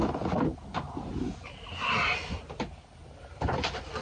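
Boxed Funko Pop figures being handled and set back on a shelf: a few light knocks and taps of cardboard boxes against the shelf, with a short scraping rustle about halfway through.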